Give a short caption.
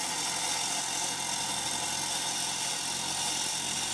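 Corded electric angle grinder with a cutting disc running into concrete: a loud, steady grinding whine with no break.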